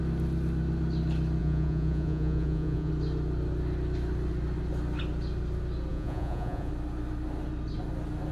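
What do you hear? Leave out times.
Steady low mechanical hum of an engine or motor running at a constant speed.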